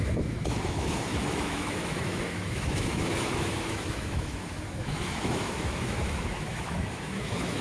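Small waves breaking along the shore with wind buffeting the microphone, and the faint hum of a jet ski running out on the water.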